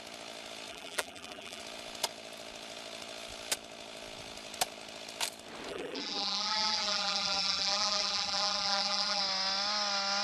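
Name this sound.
chainsaw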